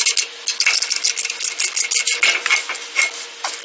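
Hand ratchet with an 11/16 socket and extension clicking as it tightens the nuts on an electric brake backing plate. The clicks come fast at first, then in slower, scattered runs, with one louder knock about two and a half seconds in.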